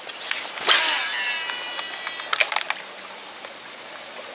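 Steady, high-pitched drone of insects such as crickets, with a few sharp clicks or taps, the loudest about a second in and a quick cluster near the middle.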